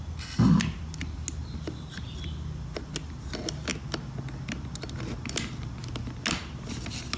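Small metal clicks and scrapes of a Honda ignition lock cylinder being handled and slid back into its steering-lock housing, with a short scuff about half a second in and a few sharper clicks, the loudest about a second before the end.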